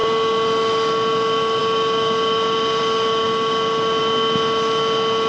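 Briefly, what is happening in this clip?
Container crane machinery running on the moving spreader: a steady electric hum and whine made of several fixed tones over a rough mechanical noise.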